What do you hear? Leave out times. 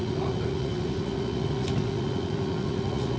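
Diesel train running at speed, heard from the driver's cab: a steady low engine drone with a held hum and wheel-on-rail rumble, with a few faint sharp ticks from the track.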